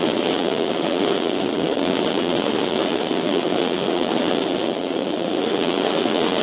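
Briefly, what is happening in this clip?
Storm wind buffeting an outdoor microphone.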